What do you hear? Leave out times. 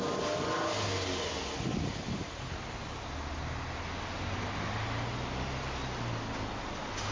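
Subaru Legacy Blitzen's EJ20 flat-four engine, heard from its exhaust, revved with the car standing still.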